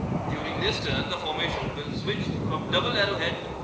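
Steady low rumble of a formation of jet aircraft flying overhead in an aerobatic display, with indistinct voices over it.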